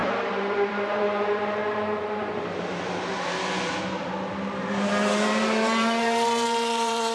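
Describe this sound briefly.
Ferrari F430 GT2/GTC race car's 4-litre V8 at racing speed.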